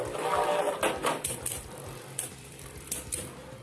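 Two Beyblade Burst tops spinning and clashing in a plastic stadium: a quick run of clacks and rattles in the first second or so, then sparser knocks as they circle.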